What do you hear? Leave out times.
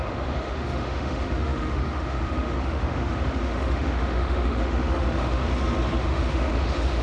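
Two vintage Victorian Railways diesel-electric locomotives, X31 and T378, with EMD engines, pulling away under power with a heritage passenger train.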